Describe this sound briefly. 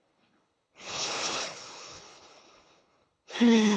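A woman taking a deep breath through the nose.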